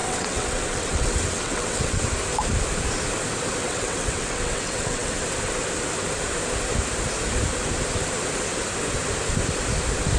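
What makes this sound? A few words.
phone notification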